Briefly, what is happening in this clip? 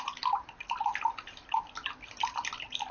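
A small amount of water being stirred in a cup with a small plastic implement.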